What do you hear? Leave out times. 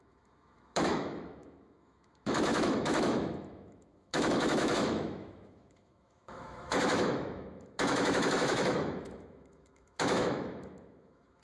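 AKS-74U carbine in 5.45×39 mm firing full-auto bursts, about a dozen in all, mostly short.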